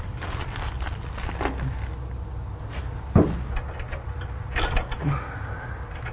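A few small metal clicks and knocks as nuts are threaded by hand onto the bolts mounting a fuel pump bracket, over a faint steady low hum.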